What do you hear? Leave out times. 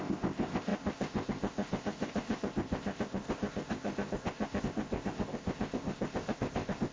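BR Standard Class 7 'Britannia' Pacific 70013's two-cylinder steam engine working at speed, heard from the train behind it: a fast, even beat of exhaust with the running clatter of the wheels on the rails.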